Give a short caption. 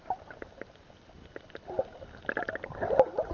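Underwater sound picked up by a submerged camera: muffled gurgling and water movement with scattered clicks and taps.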